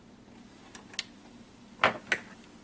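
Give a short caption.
Scattered small metallic clicks and taps as a tiny retaining clip and tools are worked against the mechanism of a 1967 Teac A-4010S reel-to-reel tape deck.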